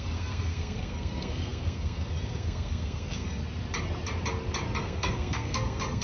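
A steady low rumble, with a run of about ten sharp knocks, roughly three a second, in the second half.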